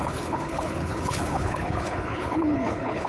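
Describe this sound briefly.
Chickens clucking softly while dust bathing, with small scattered ticks and scratches.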